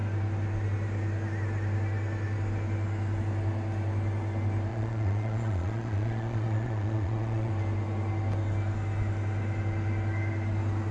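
Electric fan running: a steady low electrical hum with an even whir.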